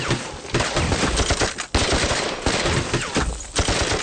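Massed gunfire of a battle: a dense volley of many rapid shots, in several bursts with short lulls between them.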